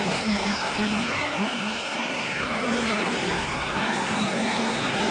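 Several 5th-scale RC trucks' small two-stroke gas engines racing at once, their overlapping whines rising and falling as throttles open and close, over a steady drone.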